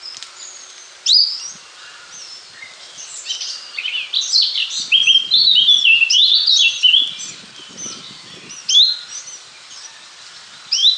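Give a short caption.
Songbirds singing, many short chirps and whistled notes overlapping throughout.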